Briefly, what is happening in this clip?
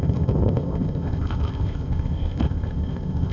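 Fishing boat's engine idling, a steady low hum, with a few faint clicks.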